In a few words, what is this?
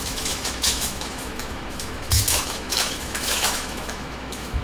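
card pack wrapper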